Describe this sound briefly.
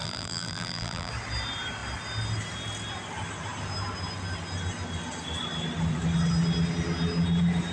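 Radio-controlled aerobatic model plane flying manoeuvres, its motor heard from the ground as a high whine that wavers in pitch with the throttle.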